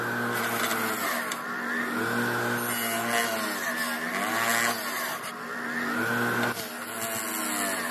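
Bench grinder running with a wire wheel, brushing paint and rust off a small sheet-metal part held against it. The motor's whine sweeps up and down in pitch about once a second as the part is worked, over a steady hum.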